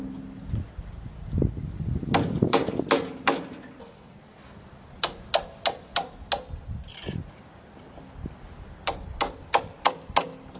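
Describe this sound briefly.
Hammer driving nails into a timber beam at its joint with a post.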